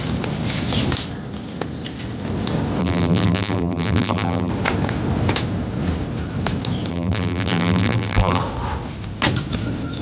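Open fire burning strongly in a pit: a steady low rush of flame with frequent sharp crackles and pops, a few louder pops past the middle.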